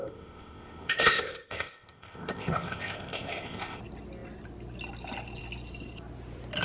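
A few sharp clinks against a glass mason jar. Then coffee, and after it milk, is poured steadily into the jar over ice.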